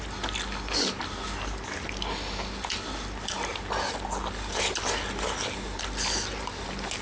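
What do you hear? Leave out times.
Close-miked mukbang eating of spicy pork curry and rice: chewing and wet mouth smacks, heard as many short clicks throughout, with fingers mixing rice on a banana leaf, over a steady low hum.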